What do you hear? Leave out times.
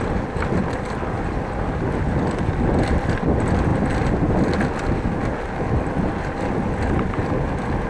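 Wind rushing over the microphone of a bike-mounted action camera while cycling, mixed with steady tyre rumble over brick paving and now and then a light rattle from the bike.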